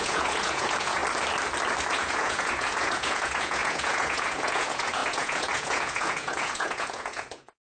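Audience applauding steadily, a dense patter of many hands clapping, which cuts off abruptly about seven and a half seconds in.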